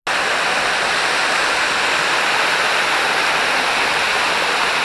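Steady rush of running stream water, cutting in suddenly just after the start following a moment of silence.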